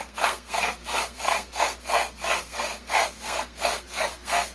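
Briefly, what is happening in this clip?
Bow drill being worked on eastern hemlock.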